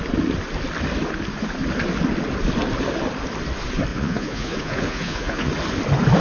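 Steady wash of sea water against the shore, with wind rumbling on the microphone.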